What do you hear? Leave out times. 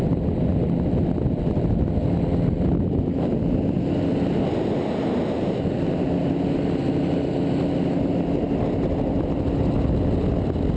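Autogyro in flight: its engine and propeller running steadily under heavy wind noise on the microphone, with the engine note shifting slightly a few times.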